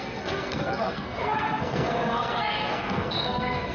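Spectators' voices echoing in a gymnasium, with a basketball bouncing on the hardwood court a few times.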